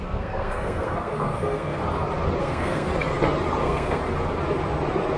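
Steady low rumbling outdoor background noise, even throughout, with no clear single event.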